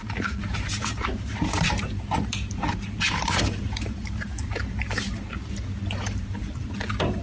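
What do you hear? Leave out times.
Siberian husky chewing and crunching a raw carrot, with irregular bites and crunches at an uneven pace, some sharper and louder than others.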